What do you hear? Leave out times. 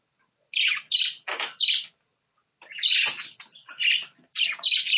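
Several budgerigars chirping and warbling in quick runs of short, high-pitched calls, with brief pauses between the runs.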